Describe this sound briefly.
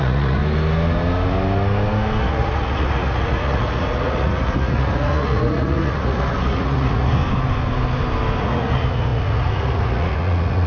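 Triumph Street Triple R's inline three-cylinder engine running under a rider on the move, its pitch changing with the throttle: low for a while.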